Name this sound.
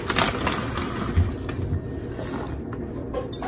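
plastic bag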